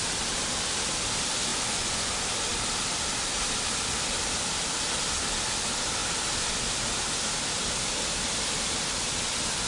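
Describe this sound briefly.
Waterfall cascading down a rock face: a constant, even rush of falling water with no distinct events. Its spectrum falls off with rising pitch, a natural example of pink (1/f) noise.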